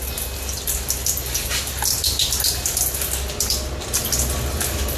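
Kitchen faucet running in a thin stream onto a wet puppy in the sink, with water dripping and splashing in scattered small spatters over a low steady hum.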